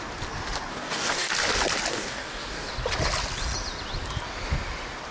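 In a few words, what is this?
fish splash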